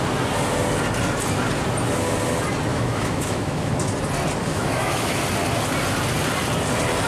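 Steady din of a garment sewing room: industrial sewing machines running continuously, with voices faintly behind.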